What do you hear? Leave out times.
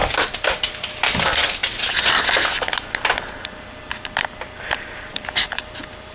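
Shih Tzu puppy snuffling and its claws clicking on a hardwood floor.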